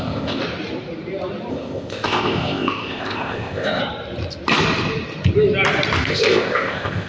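Sharp hits of badminton rackets on a shuttlecock during a rally, the loudest strike about halfway through, over a murmur of background voices.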